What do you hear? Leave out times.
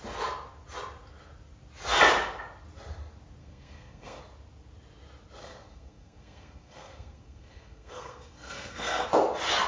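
A man breathing hard through a set of double kettlebell half-snatches.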